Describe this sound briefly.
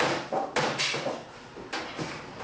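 Repeated knocks and metallic clattering as the sheet-metal outer cover of a microwave oven is hammered and pried loose and pulled off, the strikes coming irregularly, some sharp and loud.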